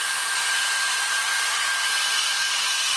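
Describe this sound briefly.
Handheld hair dryer running steadily: a loud, even rushing hiss with a steady high whine in it.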